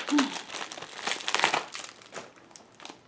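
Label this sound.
plastic bag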